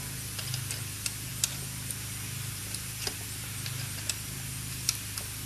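A HeliCoil insertion tool being turned by hand, threading a coil insert into an aluminium engine case, gives scattered faint metallic ticks over a steady low hum.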